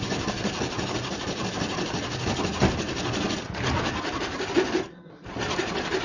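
Hand saw cutting through a block of hardwood in quick, repeated strokes, a rough rasping of the teeth in the grain that breaks off briefly about three-quarters of the way through.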